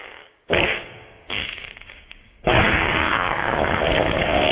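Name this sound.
fart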